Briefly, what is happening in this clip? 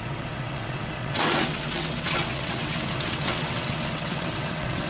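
Honda GX240 single-cylinder engine on a BCS two-wheel tractor running steadily under power, driving a chipper/shredder.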